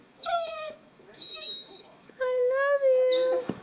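A dog making drawn-out, howling 'talking' calls: a short call, a thin high whine, then a longer held call. A sharp click at the very end.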